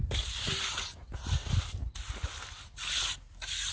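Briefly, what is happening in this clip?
Trowel scraping and tapping wet mortar on concrete blocks.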